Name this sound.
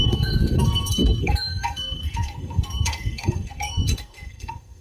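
wind chime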